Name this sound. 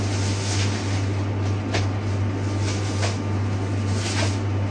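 machine hum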